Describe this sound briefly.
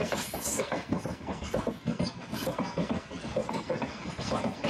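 Indian Railways freight train of covered wagons rolling past at speed, its wheels clattering on the rails in a dense, continuous stream of clicks.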